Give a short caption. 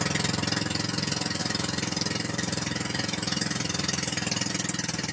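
A bangka outrigger boat's engine running steadily while under way, a constant low drone, with a hiss of wind and water over it.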